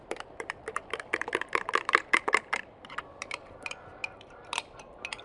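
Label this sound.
spoon and glass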